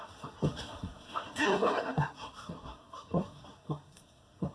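Golden retriever panting after rough play, short breaths coming a little under twice a second. About one and a half seconds in there is a louder rustling scuffle.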